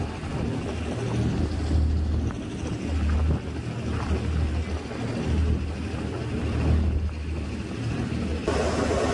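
Amphibious duck tour vehicle's engine running as it cruises on the water, a low rumble that swells and fades. About eight and a half seconds in, a louder rushing noise joins it.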